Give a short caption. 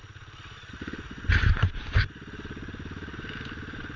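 KTM 250 EXC-F four-stroke single-cylinder enduro bike running along a rough trail.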